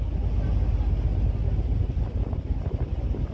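Wind buffeting the microphone on the deck of a boat under way, a steady low rumble with a rapid flutter, over the boat's engine and water.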